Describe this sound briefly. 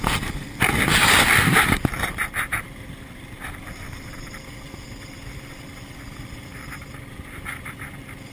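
A 50 hp outboard motor running steadily, a low even hum.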